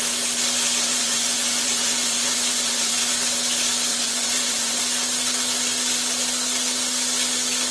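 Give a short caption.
Electric coffee grinder grinding beans: a few light clicks.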